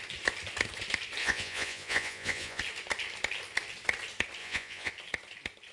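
Audience applauding, with one pair of hands clapping close to the microphone at about three claps a second over the crowd's claps. The applause thins out toward the end.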